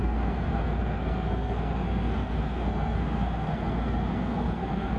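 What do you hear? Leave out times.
Tobu 9050 series commuter train heard from inside the car as it runs through a subway tunnel at steady speed: a constant loud running roar with a steady humming tone from the traction drive.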